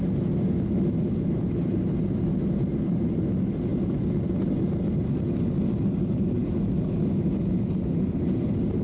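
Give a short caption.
Cabin noise of a Boeing 737-800 climbing out shortly after takeoff, heard from a window seat aft of the wing: a loud, steady, deep roar of its CFM56-7B engines and the airflow, with a faint high whine.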